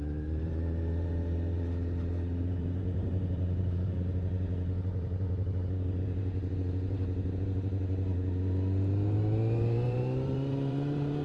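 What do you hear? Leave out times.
Motorcycle engine running at low revs while rolling slowly.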